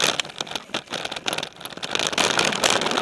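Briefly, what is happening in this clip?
Mountain bike riding a dirt trail strewn with dry leaves, heard through a camera mounted on its frame: a continuous rush of tyres over dirt and leaf litter, with frequent clattering knocks and rattles from the frame as it goes over bumps, the noise swelling and dipping with the terrain.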